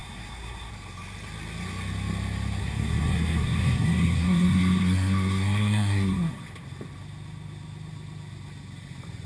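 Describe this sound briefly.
Low, steady vehicle rumble.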